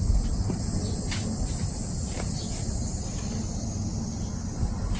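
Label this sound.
ambience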